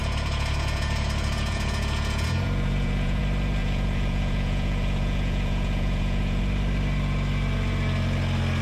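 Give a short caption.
Kubota BX23S compact tractor's three-cylinder diesel engine running steadily.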